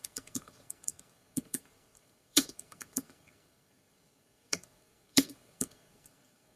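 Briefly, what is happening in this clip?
Typing on a computer keyboard.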